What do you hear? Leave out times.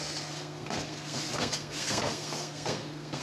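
Cardboard box of a wireless microphone set being handled and opened: rustling, scraping and knocking of cardboard and packaging.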